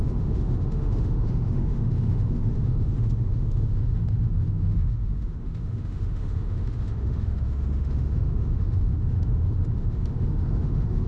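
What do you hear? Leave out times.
Car driving on a wet road.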